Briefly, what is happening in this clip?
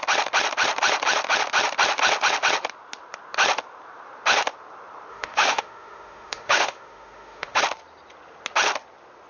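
A&K Masada ACR airsoft electric rifle firing 0.20 g BBs with a sharp clack per shot.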